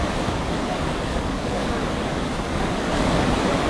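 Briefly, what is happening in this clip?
Athirapilly Falls: a large waterfall's heavy flow of water plunging over rock, a steady, unbroken rush of noise.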